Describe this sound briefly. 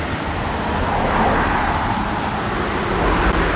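Road traffic: several cars and a van passing close by one after another, the tyre and engine noise of each swelling up and fading away, about five passes in all, over a steady low rumble.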